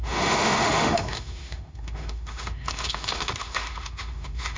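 A hair dryer blowing for about the first second, then cutting off. After it, faint paper crinkling and small clicks as a paperclip is worked onto a stack of junk-mail pages.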